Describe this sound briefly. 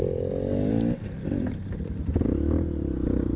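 Honda CRF150L dirt bike's single-cylinder four-stroke engine running under the rider's throttle.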